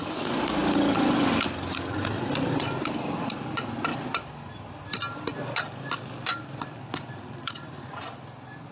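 Loose soil scraped and poured over a freshly filled grave, with a run of sharp knocks, about three a second, as hard pieces of brick and stone are struck and set in place. The scraping fades about halfway through while the knocks go on.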